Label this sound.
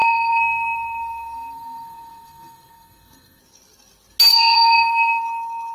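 singing bowl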